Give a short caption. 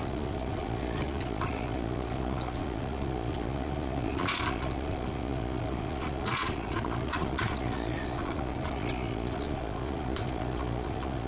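Sharp metallic clicks and clinks at irregular intervals, about eight of them, from a metal tool working at a Trelock euro cylinder lock while it is being taken apart, over a steady low hum.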